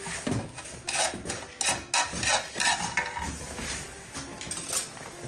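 Kitchen utensils knocking and scraping during food preparation: irregular sharp knocks about every half second, with a rubbing scrape between them.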